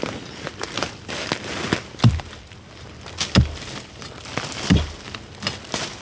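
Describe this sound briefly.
Dry leaves and twigs crackling and rustling as someone pushes through undergrowth and handles the leaf litter.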